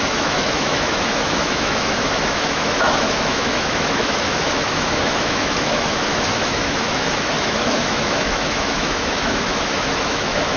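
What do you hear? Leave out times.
Steady rain, an even hiss with a few louder drop taps now and then.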